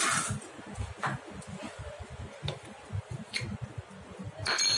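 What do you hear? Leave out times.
Metal scraping and clinking from the aluminium pressure plate of a tyre patch press being pried and lifted off a car tyre's sidewall with a hand tool.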